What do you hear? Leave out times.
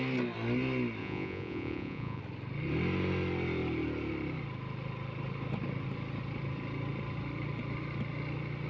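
Motorcycle engine heard from the rider's seat while riding.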